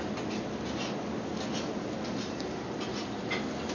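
Food sizzling on a hot flat-top griddle: a low, steady hiss with a few faint pops.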